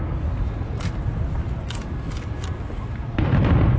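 Aerial fireworks shell bursting with one sharp bang a little over three seconds in, followed by a rumbling echo.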